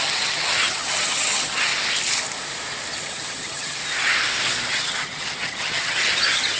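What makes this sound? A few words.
hose spray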